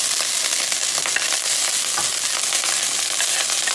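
Garlic fried rice frying in oil in a stainless steel pan: a steady sizzle with many scattered crackles and clicks, as a metal spatula stirs and scrapes it.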